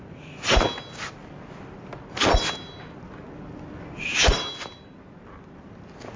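Three sharp weapon strokes, about two seconds apart, as tasselled blades are swung through the air in a kung fu film. Each is a hard swish with a brief metallic ring and a softer swish just after it.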